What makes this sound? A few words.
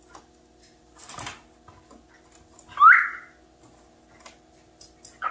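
cockatiel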